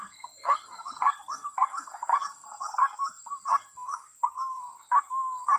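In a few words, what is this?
waterhen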